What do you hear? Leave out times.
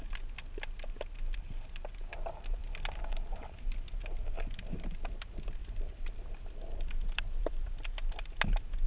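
Underwater ambience picked up through a camera housing: a low rumble with a steady, irregular crackle of sharp clicks.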